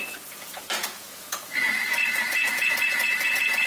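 A few sharp clicks as the Thermomix is handled, then, about two seconds in, its motor starts with a steady high whine and a fast ticking, stirring the milk and chocolate pudding mixture as it heats back to the boil.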